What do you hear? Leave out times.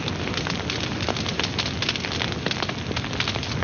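Dry grassland burning.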